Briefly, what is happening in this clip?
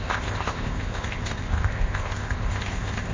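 Caged green leafbird (cucak hijau) bathing in its water tub: scattered light splashes and small clicks.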